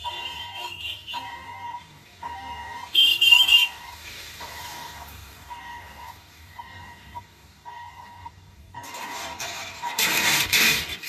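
Railway level-crossing warning buzzer beeping steadily about twice a second as the boom barrier is lowered. A brief loud blast cuts in about three and a half seconds in, and a loud rush of noise comes around ten and a half seconds in. Near the end it gives way to a quieter steady high hiss.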